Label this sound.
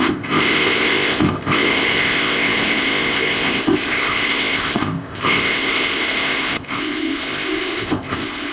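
sewing machine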